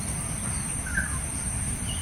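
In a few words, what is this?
bird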